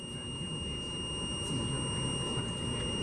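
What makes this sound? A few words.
subway train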